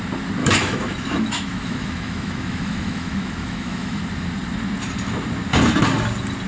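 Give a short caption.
A 33-tonne excavator's engine and hydraulics running steadily under load.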